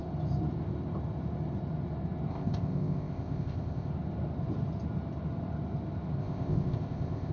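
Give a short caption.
Steady low rumble inside the passenger saloon of an Avanti West Coast Class 390 Pendolino electric train running at speed, with a faint steady tone above the rumble.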